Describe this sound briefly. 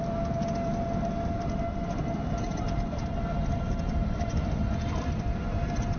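Battery-powered e-rickshaw in motion: a steady electric-motor whine over a continuous low rumble of the ride.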